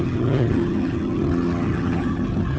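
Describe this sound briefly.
Off-road dirt bike engine revving up and down continuously as it is ridden hard, heard from a camera mounted on board.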